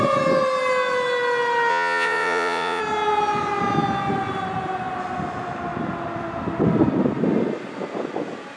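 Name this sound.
fire engine siren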